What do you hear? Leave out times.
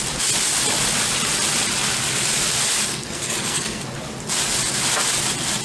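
Thin plastic bags crinkling and rustling in irregular bursts as sliced pork is bagged by gloved hands.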